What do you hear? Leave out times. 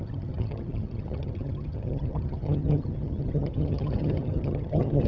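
Wind and water noise aboard a Hobie Adventure Island sailing kayak under way.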